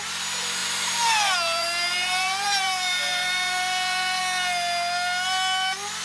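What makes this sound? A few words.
router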